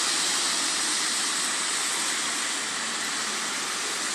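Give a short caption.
A car driving past close by.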